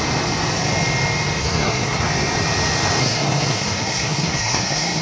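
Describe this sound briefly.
Jet airliner engines running with a steady rumble and a high whine as the airliner comes in low to land with its gear down.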